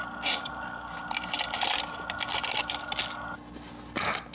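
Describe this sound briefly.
Clicks and clacks of tiny Micro Machines toy cars and hard plastic playset parts being handled: cars set down and pushed through the garage bays, and a plastic door flap and lift snapping into place, many small knocks in irregular succession.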